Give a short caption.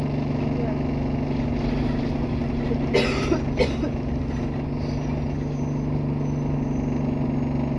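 A bus engine idling at a stop.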